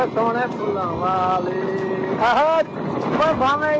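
Men singing loudly in drawn-out, high-pitched phrases, several notes held for about half a second, over the steady running noise of a moving vehicle.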